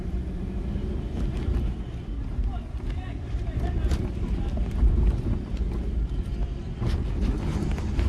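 Car interior noise while driving slowly on a rough dirt road: a steady low rumble of engine and tyres, with a few knocks from the car jolting over ruts.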